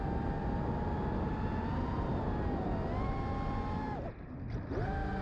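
A 5-inch FPV racing quadcopter's brushless motors (Lumenier Skitzo 2204 2500kv) and propellers whine through the onboard GoPro, with wind rush over it. The pitch wavers with throttle, falls sharply about four seconds in as the throttle is cut, then climbs again near the end.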